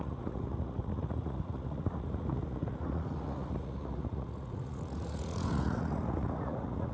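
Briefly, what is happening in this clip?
Motorcycle in motion: steady engine, wind and road noise.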